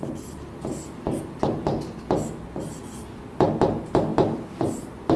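A marker pen squeaking on a writing board as letters and colons are written out: a dozen or so short strokes with short pauses between them.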